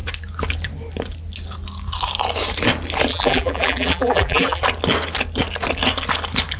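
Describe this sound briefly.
Close-miked chewing of raw tuna sashimi wrapped in seaweed.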